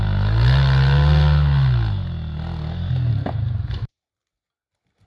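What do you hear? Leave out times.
Dirt bike engine running hard, its pitch dropping away and rising again as the throttle is worked, across several hard-cut clips.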